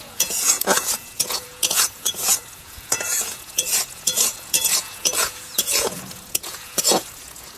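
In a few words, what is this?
stirring spatula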